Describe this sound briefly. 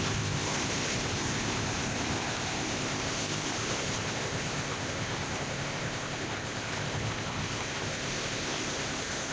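Steady rush of heavy rain together with a river in flood, brown floodwater running high and fast along the bank.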